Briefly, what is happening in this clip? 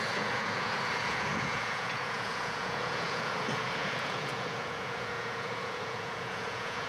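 John Deere 8R-series tractor and the six-row peanut combine it pulls, running steadily as they harvest, an even mechanical hum.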